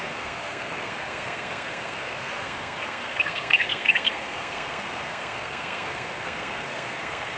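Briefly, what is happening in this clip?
Yellow-vented bulbul chirping in short bursts of quick notes, about five phrases separated by long pauses.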